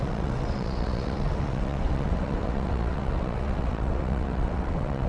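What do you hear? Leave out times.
Distant jetfoil running foilborne at speed: a steady rumble and hiss from its gas turbines and water jets, mixed with wind on the microphone.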